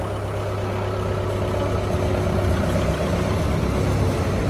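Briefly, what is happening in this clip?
Heavy vehicle's engine running steadily at idle, a low, even hum with no change in speed.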